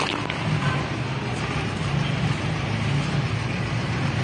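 A steady low engine hum, with a few sharp clicks just after the start.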